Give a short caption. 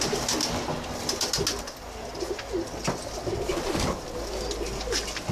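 Domestic pigeons cooing, with several short bursts of rapid wing flapping.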